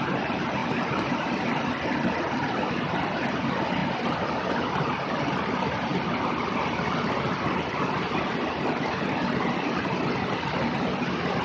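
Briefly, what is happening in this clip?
High-wing single-engine light airplane in cruise flight, heard from outside on the wing: a steady engine and propeller drone under a heavy, even rush of airflow over the microphone.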